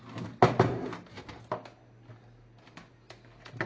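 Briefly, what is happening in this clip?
Knocks and thumps of a Philips FX30 mini hi-fi system's plastic cabinet being set down and shifted on a wooden desk.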